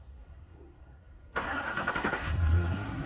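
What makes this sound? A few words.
pickup truck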